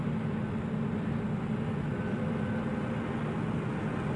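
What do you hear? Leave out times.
A Kershaw Skytrim 75XT tracked tree trimmer running on its Caterpillar 4.4 L diesel as it drives on its tracks. The engine's steady drone fades as the machine moves off.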